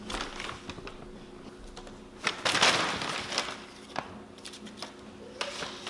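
Stiff brown kraft paper crinkling and rustling as a Bengal cat pounces on it and paws at it, with a loud rustle about two and a half seconds in and scattered sharp clicks and taps.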